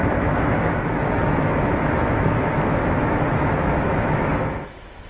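Loud, steady rushing noise of air handling and machinery in a particle-detector hall, with faint steady hum tones in it. It cuts off abruptly about four and a half seconds in, leaving quiet room tone.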